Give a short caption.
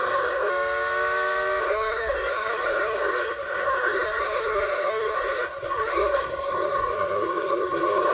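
A World War II-era steam locomotive's whistle blowing a series of long blasts, several notes sounding together as a chord.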